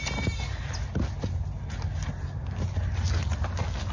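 A young Clydesdale foal's hooves thudding on sandy ground as it trots around, with one louder thump about a second in.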